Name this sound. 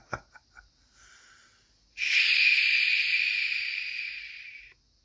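man's voice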